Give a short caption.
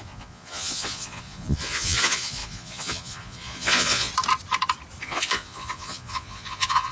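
Scattered sharp metallic clicks and clinks of a 13 mm ratchet wrench and hardware being worked by hand in a crowded engine bay while accessory mounting bolts are tightened.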